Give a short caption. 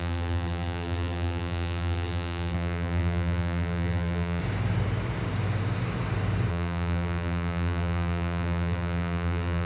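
Steady low mechanical hum over a rushing-water wash.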